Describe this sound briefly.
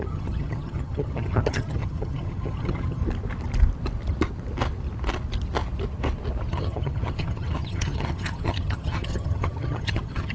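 Several people chewing mouthfuls of pheasant dumplings, with many small wet mouth clicks close to the microphone, over a low steady rumble.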